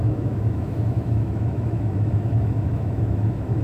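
Carrier 58MVC gas furnace running with its burners lit on medium stage: a steady low rumble of burner flame and inducer motor.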